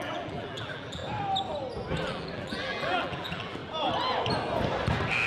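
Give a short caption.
Live court sound of a basketball game: players and spectators shouting without clear words, over repeated knocks of the ball bouncing on the hardwood floor.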